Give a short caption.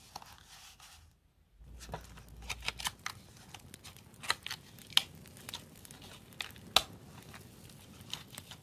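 Sheets of sticker paper and die-cut cardstock handled and shuffled by hand.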